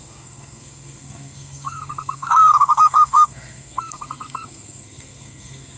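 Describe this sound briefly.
Zebra dove (merbok) cooing.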